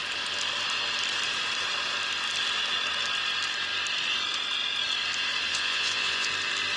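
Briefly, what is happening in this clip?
ATV engine running while riding over a snow-covered road, with many small clicks over a steady whine.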